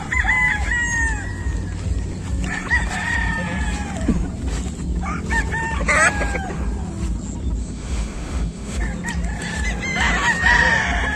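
Gamecocks (fighting roosters) crowing again and again, one call after another in several separate bouts.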